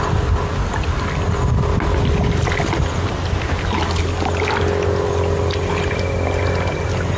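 Hands groping through shallow muddy water, with scattered small splashes, squelches and wet slaps over a steady low hum.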